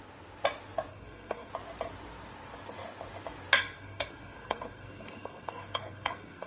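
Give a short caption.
Rolling pin clicking and knocking against a round metal rolling board as a thin puri of dough is rolled out.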